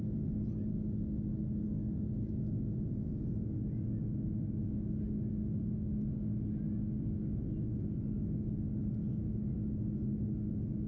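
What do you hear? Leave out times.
Airbus A330 cabin noise in flight: the jet engines and rushing air make a steady low drone with a constant hum, unchanging throughout.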